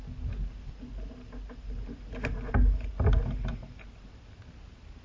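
Knocks and clunks of a freshly netted fish and gear being handled in a plastic fishing kayak, with a cluster of louder knocks about two and a half seconds in.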